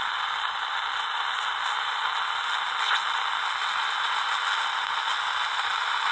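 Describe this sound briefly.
Steady static hiss from the speaker of a Danita 86 six-channel CB radio, with no transmission coming through, broken by a few faint clicks.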